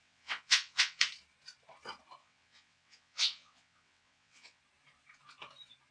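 Sleeved trading cards being shuffled and handled: short crisp snaps, a quick run of four about half a second in and another near the middle, with fainter clicks between.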